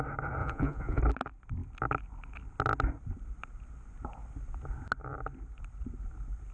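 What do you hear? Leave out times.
Muffled rumbling and gurgling of river water heard through a camera held under the surface, with many small clicks and knocks.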